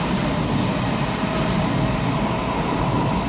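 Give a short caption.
16000 series electric multiple unit pulling out of an underground platform.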